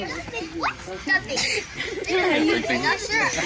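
Several children's voices talking and calling out over one another, indistinct, during a group game.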